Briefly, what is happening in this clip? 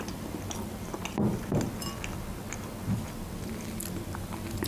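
Close-miked eating sounds: chewing and mouth sounds from someone eating chocolate cake.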